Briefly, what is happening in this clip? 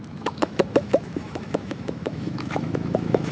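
Baby monkey foraging in dry leaves and grass.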